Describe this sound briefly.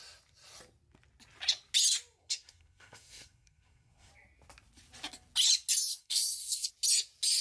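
Baby macaque giving short, shrill squeals again and again.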